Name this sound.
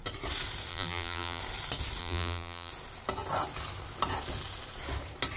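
stirring food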